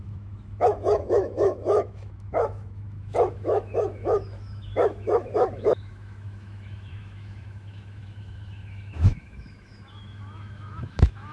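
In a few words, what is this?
animal call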